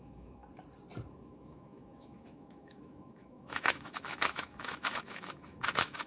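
MoYu magnetic 3×3 speed cube being turned by hand, its plastic layers clicking into place in quick runs of clacks. The clacking starts a little past halfway through.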